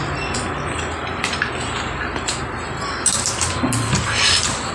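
Metal spoons clicking and scraping against a plastic food tub while scooping: a few faint, light clicks, sparse at first and coming more often in the second half.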